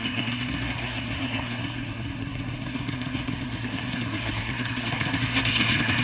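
Snowmobile engine idling steadily.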